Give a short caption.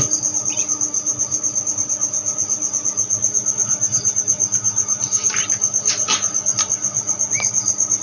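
Cricket chirping in a steady, fast, even pulse on one high note.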